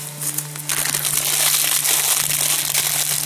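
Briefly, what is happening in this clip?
Plastic instant-noodle packet crinkling and crunching as it is handled and the dry noodle block is emptied into a cooking pot.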